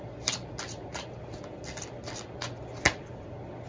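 A deck of tarot cards being handled and shuffled by hand: a string of soft, quick card clicks, the loudest one about three seconds in.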